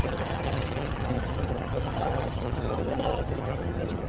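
Busy street ambience: scattered voices of passers-by talking over a steady low rumble.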